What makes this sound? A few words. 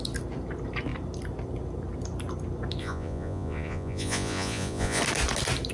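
chewing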